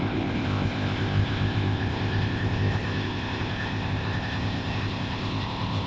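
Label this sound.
tractor engine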